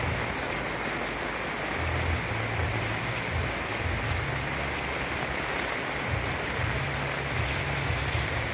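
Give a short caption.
Heavy rain pouring steadily onto a paved street and rooftops.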